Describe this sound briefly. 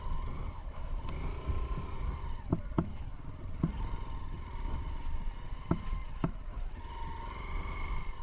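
Dual-sport motorcycle engine running at low speed on a rutted mud road, its note rising and falling with the throttle over a steady low rumble.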